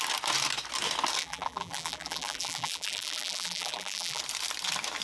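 Sheet of wrapping paper crinkling and rustling as it is folded tightly around a sandwich. The crackling starts sharply and goes on throughout.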